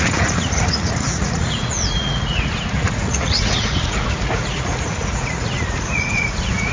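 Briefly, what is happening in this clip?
Two dogs running and chasing each other in play, their paws thudding on dirt and grass in scattered quick footfalls.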